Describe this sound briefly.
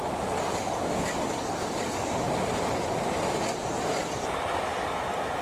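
South Western Railway electric multiple unit passing on the line.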